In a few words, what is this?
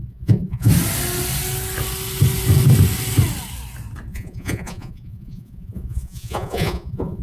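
power drill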